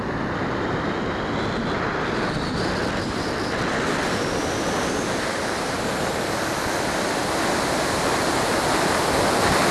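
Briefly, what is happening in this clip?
Airflow rushing over an RC model plane's onboard camera in flight.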